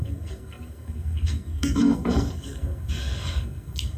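Close-up eating sounds of a person eating spicy noodles: chewing and wet mouth noises with small clicks, then a slurp of noodles a little after three seconds.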